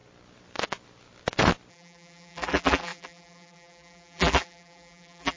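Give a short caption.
Five short bursts of crackling static on an otherwise near-silent track, some coming in quick clusters of two or three crackles.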